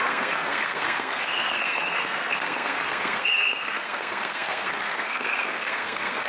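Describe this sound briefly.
Audience applauding after a dance, with a few short cheers early on.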